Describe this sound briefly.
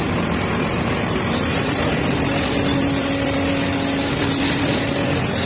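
Hydraulic excavator's diesel engine running under working load, a steady drone heard from the operator's cab.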